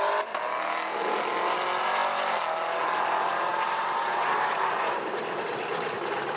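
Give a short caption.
Chevrolet Camaro engine at full throttle, launching and accelerating.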